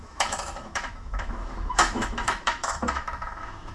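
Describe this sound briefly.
Light clicks and knocks of handling.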